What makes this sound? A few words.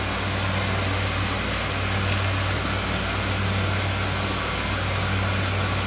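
machine hum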